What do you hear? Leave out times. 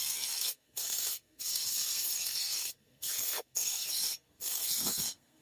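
Steel sickle blade ground against a bench grinder's abrasive wheel: a harsh, loud grinding hiss in about eight passes, each broken by a brief silence as the blade is lifted off.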